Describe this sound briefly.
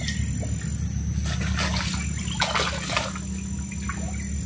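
Jungle stream ambience: the steady low rush of flooded stream water, with birds chirping over it and a thin steady high tone.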